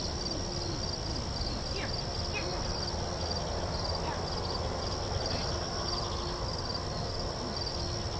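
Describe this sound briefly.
Evening insect chorus, crickets chirping steadily in a regular pulsing rhythm, over a faint low outdoor rumble.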